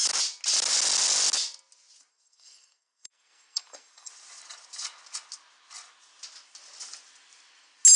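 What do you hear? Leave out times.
Scattered clicks, clinks and knocks of metal parts and hand tools being handled while the front brake caliper and the axle nut are refitted.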